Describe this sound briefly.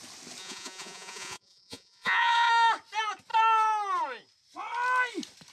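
Men yelling and screaming with high, rising and falling voices and almost no words.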